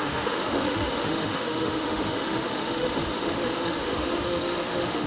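Countertop blender running, pureeing tomato sauce: a steady motor whine over a churning rush, which cuts off near the end.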